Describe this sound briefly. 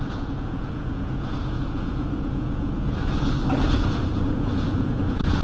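Mercedes-Benz Citaro city bus running.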